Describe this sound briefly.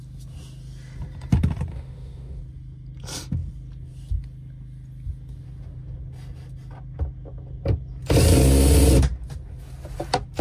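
Work noise from prying loose glued and nailed curtain fittings on an RV wall: small knocks and clicks.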